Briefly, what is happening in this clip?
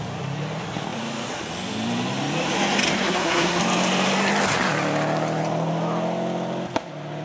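A rally car approaching and passing close at speed on a gravel stage.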